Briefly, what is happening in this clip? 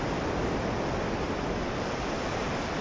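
Small Black Sea waves breaking and washing up a sandy beach: a steady hiss of surf that swells slightly as each wave comes in.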